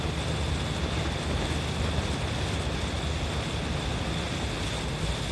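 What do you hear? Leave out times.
Steady road noise inside a car driving fast in heavy rain: tyres hissing on the flooded road surface and rain beating on the windshield and roof over a low cabin rumble.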